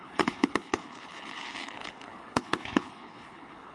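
Aerial fireworks shells bursting in sharp bangs: a quick run of about five within the first second, then three more around three seconds in.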